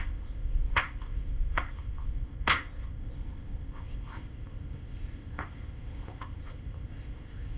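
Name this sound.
knife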